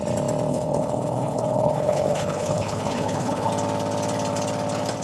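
Small engine of a miniature orchard monorail running steadily as the cart hauls loaded crates of mikan up its track. The engine's pitch stays even, and it grows slightly fainter near the end.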